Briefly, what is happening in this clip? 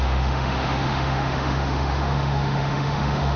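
Road traffic on a multi-lane city road: the steady noise of passing cars' tyres and engines.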